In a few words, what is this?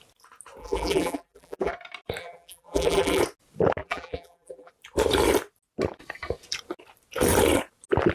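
eating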